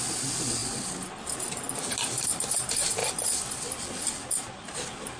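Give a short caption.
Steel kitchen vessels and a mixer jar handled on a countertop: a few light clinks and knocks.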